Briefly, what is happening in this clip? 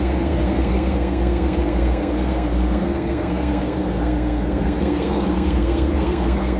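NASCAR Cup Series stock cars' V8 engines running on the oval, a steady, loud, continuous drone of many engines at once.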